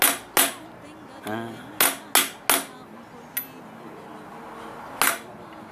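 Hammer blows on a small chisel cutting the openwork pattern into a metal pihuelo (spur shank) held in a bench vise: sharp, ringing metallic strikes, two, then three in quick succession, then a light tap and a last single blow, with pauses between.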